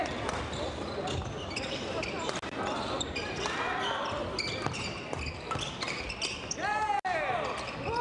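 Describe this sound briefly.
Badminton doubles play on a wooden sports-hall floor: sharp racket hits on the shuttlecock and shoes squeaking on the court.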